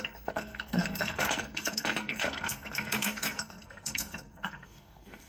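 Metal clicking and rattling as washers and a steel eye nut are fitted and spun onto a bolt by hand, the clicks coming thick and fast for a few seconds before dying away near the end.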